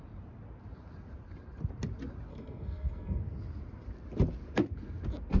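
Low wind and handling rumble, then a run of clicks and knocks as a car's rear passenger door is opened, with two sharp knocks near the end.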